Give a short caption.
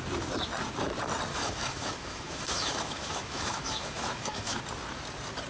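A small wooden-handled hand digging tool scraping and prying in soil, with crackling and rustling of dry garlic leaves and stems as the bulbs are worked loose.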